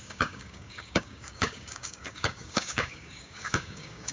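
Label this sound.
basketball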